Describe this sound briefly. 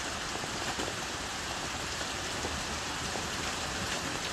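Heavy rain falling steadily on a camper's roof, heard from inside: a dense, even hiss of rain with scattered single drops standing out.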